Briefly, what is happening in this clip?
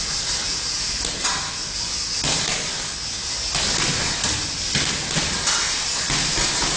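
Boxing gloves smacking as punches land during sparring.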